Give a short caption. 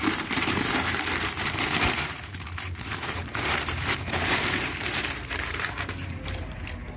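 Thin plastic packaging crinkling as hands pull a folded shirt out of a clear polybag.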